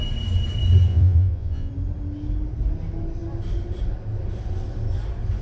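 Tampere light-rail tram (Škoda ForCity Smart Artic) running, heard from inside the passenger car: a steady low rumble, with a brief high squeal in the first second and a faint whine rising in pitch in the middle.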